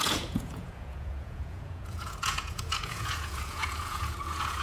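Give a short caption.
Disney Pixar Cars toys being unboxed by hand: their packaging is handled and opened in short separate bursts of scraping and rustling, with scattered clicks in between.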